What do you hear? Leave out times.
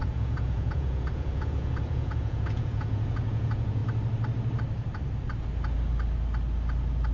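Semi-truck's diesel engine and road noise droning inside the cab as the truck gathers speed.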